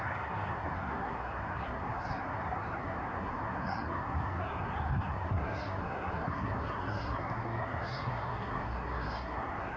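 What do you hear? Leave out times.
Continuous distant road-traffic noise from the N702 Buitenring ring road, a steady even hum of passing vehicles. Over it a bird calls repeatedly in short high notes.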